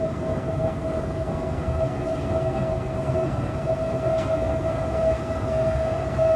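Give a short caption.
2013 KONE escalator running under a rider: a steady whining hum over a continuous low rumble.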